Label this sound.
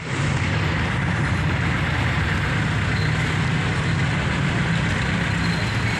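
vehicle engine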